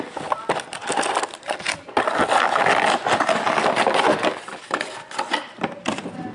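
A cardboard trading-card hobby box being opened and handled, with a foil-wrapped card pack crinkling and rustling. There is a louder crinkle near the end.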